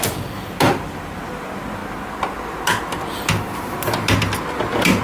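Scattered sharp clicks and light knocks from hands working on the plastic and metal parts around a Samsung SCX-4623 laser printer's fuser unit while its retaining screws are taken out. There are about seven of them, and the loudest comes about half a second in.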